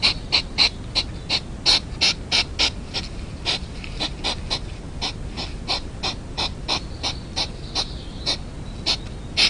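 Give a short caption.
Hedgehogs chewing crunchy dry food at a feeding bowl.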